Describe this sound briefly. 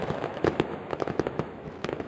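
Aerial fireworks going off.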